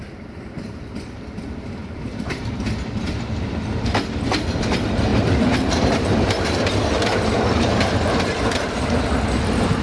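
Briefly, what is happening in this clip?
060-DA (LDE2100) diesel-electric locomotive passing with its passenger coaches.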